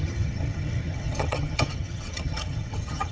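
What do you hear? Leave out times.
Small plastic clicks and scrapes from the casing of an old Panasonic desk phone as the cord's modular plug is unclipped from its jack and the battery compartment cover is pried open. A few sharp clicks.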